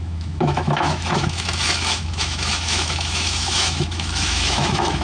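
Clear plastic wrap crinkling and rustling as it is pulled off a motorcycle exhaust silencer, starting about half a second in.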